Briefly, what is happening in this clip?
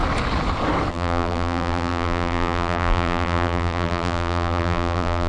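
Steady rushing wind on the microphone, mixed with the rolling hiss and crunch of Schwalbe Ice Spiker Pro studded mountain-bike tyres on packed snow during a fast descent. Scattered knocks from bumps.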